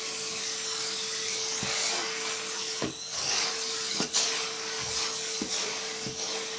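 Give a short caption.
Numatic Henry cylinder vacuum cleaner running steadily: a continuous motor hum over rushing air. Short knocks sound now and then through it.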